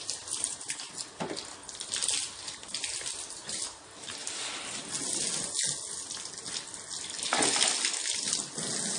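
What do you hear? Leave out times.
Water spraying from a hose wand onto a car's bodywork during a wash.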